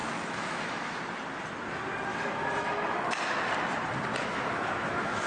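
Ice hockey rink ambience: spectators' voices and calls echoing in the arena, with skates scraping on the ice and a couple of sharp knocks about three and four and a half seconds in.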